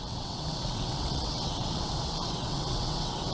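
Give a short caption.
Steady outdoor ambience.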